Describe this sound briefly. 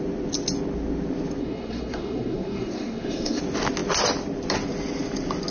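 Aluminium-handled flip-out folding knife being worked open and shut: small metallic clicks and rattles from the blade and handle.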